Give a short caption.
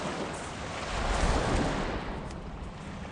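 Small waves breaking and washing up a sand-and-pebble beach.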